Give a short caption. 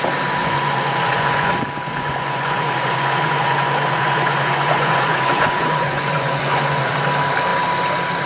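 RC tug boat's motor running steadily with a constant high whine and a low hum, with water rushing and splashing along the hull, heard from right on board the model.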